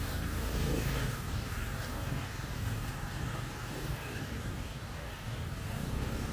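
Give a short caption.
Street traffic: motor vehicle engines running and passing in a steady low rumble, with people's voices in the background.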